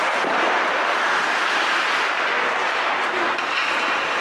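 Loud, steady rushing noise of an ice rink during a hockey game, with no single impact standing out.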